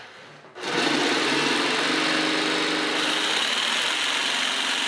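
Jigsaw cutting half-inch MDF along a traced outline. It eases off briefly, then from about a second in runs steadily through the rough cut.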